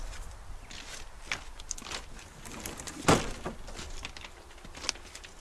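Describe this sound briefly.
Irregular wooden knocks and thuds of firewood being handled, with footsteps and a low rumble underneath; no saw is running.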